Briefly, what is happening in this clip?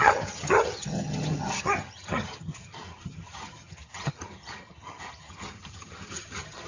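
Several young dogs play-fighting, barking at one another.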